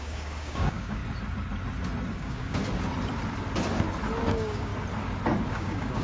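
Truck-mounted crane's engine running, with a few sharp metallic knocks as the crane swings a heavy steel load and starts to tip over.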